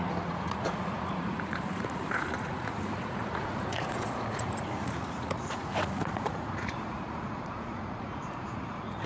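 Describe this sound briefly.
Outdoor background noise picked up by a handheld phone.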